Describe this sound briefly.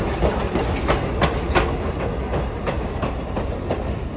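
Passenger train coaches rolling past at low speed, their wheels clicking over the rail joints in an uneven clickety-clack over a steady rolling rumble.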